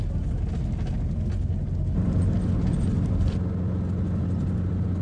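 Engine and road noise heard from inside a moving vehicle: a steady low hum under a hiss. About three and a half seconds in, the hiss drops away and the hum carries on.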